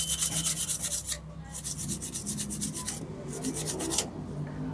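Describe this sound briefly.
A brush scrubbing thinner over a car stereo's circuit board to clean the freshly soldered joints, in three bouts of rapid back-and-forth strokes.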